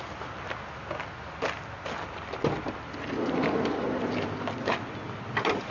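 Footsteps on a gravel track, a series of short crunches, with a sharp click near the end as the van's sliding side door handle is gripped.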